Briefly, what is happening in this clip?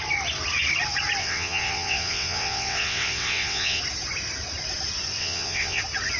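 Birds chirping and calling over a steady high insect drone.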